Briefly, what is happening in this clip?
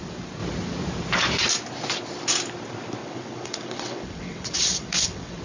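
Fingers handling and tapping a Samsung Galaxy S21 smartphone.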